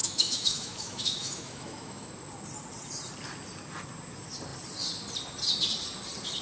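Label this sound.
forest ambience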